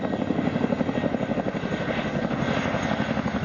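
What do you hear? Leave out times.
Boeing CH-47 Chinook tandem-rotor helicopter flying close by: a fast, steady chop of the rotor blades over the whine of its twin turbine engines.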